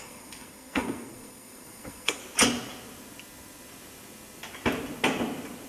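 A few faint, separate metal clicks and knocks of rigging hardware: a quick-release locking pin being handled and pushed home in the front link joining a d&b flying frame to a subwoofer.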